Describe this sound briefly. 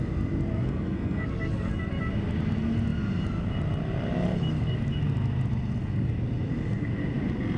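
A long column of motorcycles passing one after another, a steady mass of engine noise.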